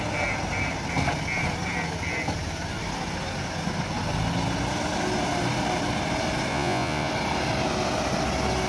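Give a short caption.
JCB 3DX Plus backhoe loader's diesel engine running steadily under work.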